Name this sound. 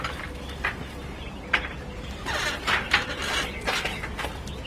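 handling noise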